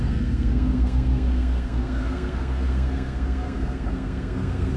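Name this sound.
vehicle engine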